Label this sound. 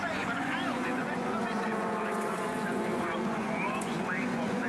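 race car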